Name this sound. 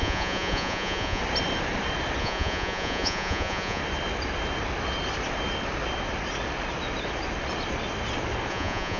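reversing alarm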